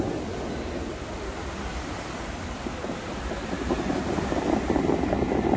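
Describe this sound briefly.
Bellagio fountain jets spraying high and water crashing back into the lake.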